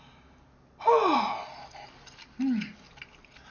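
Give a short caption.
Close-up eating sounds of cold spicy jjamppong noodle soup: chewing and light clicks of chopsticks against the bowl.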